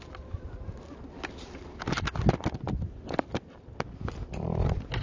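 Close crackling and scraping as twine ties on electric fence netting are handled, a quick run of clicks and rustles that is loudest in the middle.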